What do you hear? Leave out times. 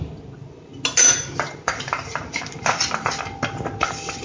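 Metal idli plate being handled and rubbed with oil by hand.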